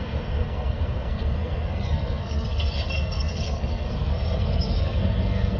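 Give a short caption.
Clyde-GM GM-class diesel-electric locomotives, whose EMD 567 two-stroke diesel engines give a steady low drone, hauling a train across a steel trestle viaduct. The drone sits over the rumble of the passing train.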